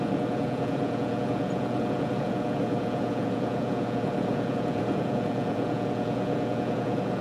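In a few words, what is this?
milling machine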